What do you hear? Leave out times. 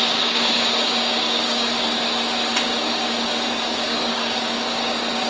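TIG welding arc hissing and buzzing steadily while a tack weld is run on a metal ring, starting with a sharp click, over a low steady hum from the welding set.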